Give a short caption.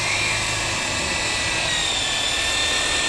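Handheld electric drill running steadily as its twist bit cuts into a metal plate: a constant high motor whine that sags slightly in pitch as the bit loads up.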